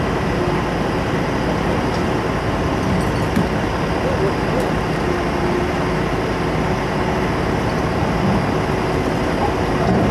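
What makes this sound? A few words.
traffic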